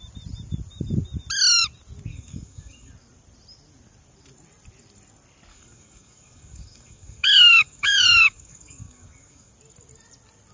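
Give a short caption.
Alexandrine parakeets giving loud, harsh, downward-sliding screeches.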